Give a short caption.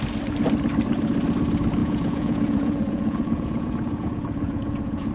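A baited lobster creel splashes into the sea.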